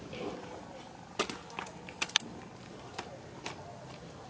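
A few sharp, dry crackles and clicks, the loudest a quick cluster a little over two seconds in, as a baby monkey picks through dry leaves and hard seeds on a tiled floor.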